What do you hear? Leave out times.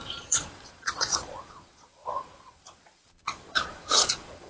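Close-miked eating sounds: wet chewing and mouth smacks over a mouthful of beef stew and sticky rice, in scattered short clicks.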